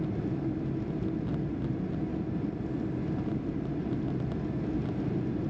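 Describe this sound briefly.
Steady cabin noise inside a Boeing 767-300 airliner in cruise or descent: a low, even drone of the jet engines and the air rushing past the fuselage, heard from a window seat over the wing.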